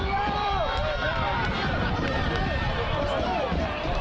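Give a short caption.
Many voices shouting and calling over one another from the football sideline.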